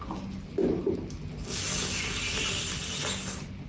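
Eating sounds from a person biting into crispy fried fish: a sharp crunch about a second in, then about two seconds of steady hiss.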